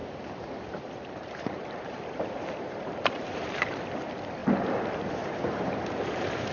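River water running steadily past a stony bank, with a few sharp clicks around the middle and a sudden louder rush about four seconds in.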